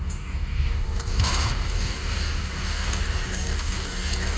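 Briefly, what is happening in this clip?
Fishing reel being cranked while a hooked fish is fought in.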